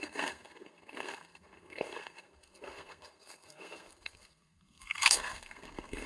Eating Chips MUS 152
chips, crunch, eating, bite, munch, snack, mus152, food, eating-chips